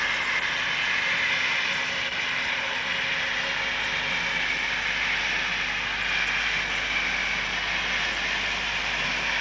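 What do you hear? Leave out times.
Steady loud hiss of steam escaping around a South African Railways class 25 condensing steam locomotive, with no exhaust beat, because its exhaust steam goes to the condenser.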